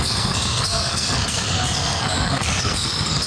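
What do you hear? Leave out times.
Several basketballs being dribbled at once on a gym floor: a dense, steady clatter of overlapping bounces.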